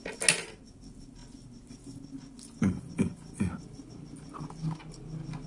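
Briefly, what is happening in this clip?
A man eating fruit: a few sharp wet clicks and smacks from chewing and handling the fruit, with a faint low hum underneath.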